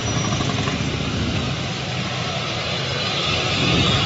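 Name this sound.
motorcycle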